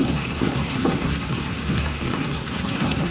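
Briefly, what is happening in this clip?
Water running and splashing steadily in a lion's shallow tub pool as a spray of water pours in.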